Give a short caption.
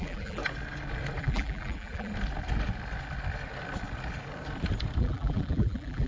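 Mountain bike ridden along a dirt trail: a steady rumble of wind on the handlebar camera's microphone and tyre noise, broken by frequent knocks and rattles from the bike as it rolls over bumps.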